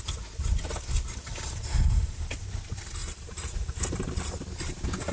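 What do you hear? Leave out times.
Ratcheting tap holder clicking in irregular runs as an M12 tap is worked by hand into a steel plate held in a vise, with a few light knocks from handling.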